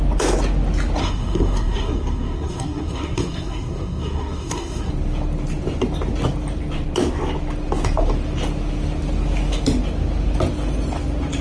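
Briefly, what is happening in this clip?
Close-up chewing and mouth sounds of a person eating, with scattered clicks of wooden chopsticks and a wooden spoon against stainless steel food containers.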